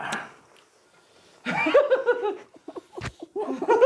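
People laughing in short bursts, with a single sharp tap about three seconds in.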